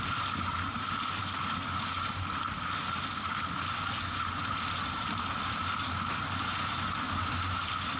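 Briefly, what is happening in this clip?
Dragon boat paddles splashing and water rushing past as the crew paddles hard, over a steady hum.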